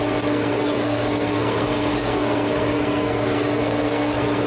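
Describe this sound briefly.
A steady mechanical hum made of several even, unchanging tones, with faint small clicks and soft rustles of wiring and packing being handled.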